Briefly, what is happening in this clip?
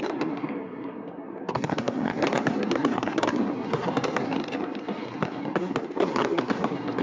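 Aerial fireworks display: many shells bursting in quick succession, a dense, unbroken crackling and popping.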